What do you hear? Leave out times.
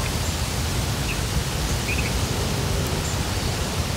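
Scattered short bird chirps in woodland.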